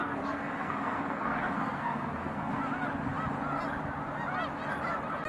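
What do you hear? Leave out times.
A huge flock of snow geese calling all at once: a dense, unbroken chorus of overlapping honks.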